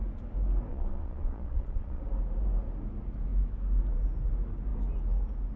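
Outdoor city ambience: a continuous, uneven low rumble, with a few faint high chirps about five seconds in.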